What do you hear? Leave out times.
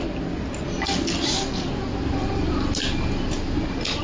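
Wooden chopsticks clicking and scraping against a porcelain bowl as food is shovelled from it into the mouth, with eating noises. Short sharp clicks come irregularly throughout.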